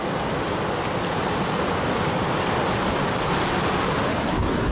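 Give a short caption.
Steady rushing noise of wind on the microphone over a river, growing gradually louder.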